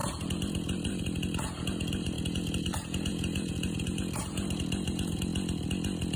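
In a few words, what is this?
chainsaw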